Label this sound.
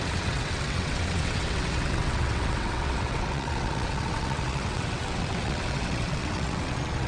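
truck engine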